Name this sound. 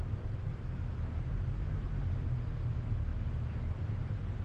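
outdoor rumble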